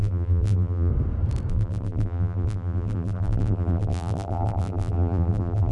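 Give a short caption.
Wind buffeting the microphone with a steady, fluctuating low rumble.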